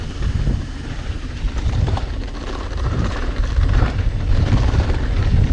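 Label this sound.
wind noise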